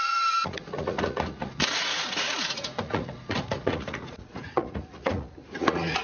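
Metal clanking and rattling as a Chevy Cobalt SS's rear muffler and exhaust pipe are knocked and wrenched loose from underneath: quick, irregular knocks and scrapes. A held high tone cuts off about half a second in.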